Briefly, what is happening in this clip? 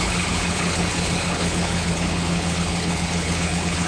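Farm tractor engine running steadily as the tractor drives along a gravel road, heard from inside the cab.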